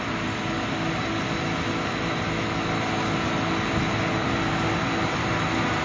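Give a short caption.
Claas Jaguar 850 forage harvester running and chopping whole-crop silage, with a tractor and trailer running alongside. The steady machine hum grows gradually louder as they approach.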